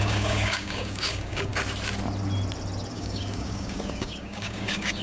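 Handling and rustling noise from a handheld camera being turned and carried, with several sharp clicks and a steady low hum underneath.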